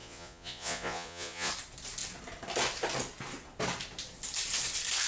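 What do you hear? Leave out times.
Shrink wrap, cardboard box and foil card packs crackling and rustling as they are handled and torn open.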